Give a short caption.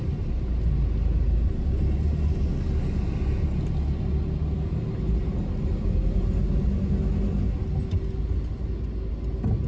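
Car driving along a road: a steady low rumble of engine and tyres that swells and eases slightly as it goes, with a faint steady hum above it.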